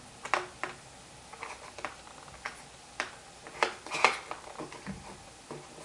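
Scattered light clicks and taps of fingers working a small ball bearing into the side plate of a Shimano Chronarch Ci4+ baitcast reel, metal and hard plastic knocking together, the loudest cluster a little after the middle.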